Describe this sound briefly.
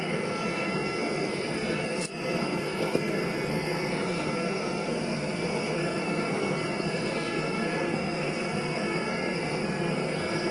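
Gas-fired melting furnace's burner running steadily at full heat, with the silver charge in the crucible molten.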